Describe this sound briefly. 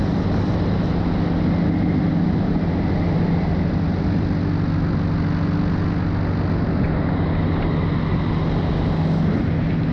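Paramotor engine and propeller running steadily in flight at a constant pitch, heard from on board.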